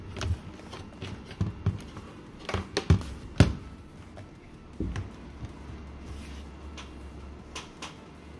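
Handling knocks and clicks as a laptop is turned over, set down on a table and opened, with the sharpest knock about three and a half seconds in. A thump follows about five seconds in, then a faint steady low hum.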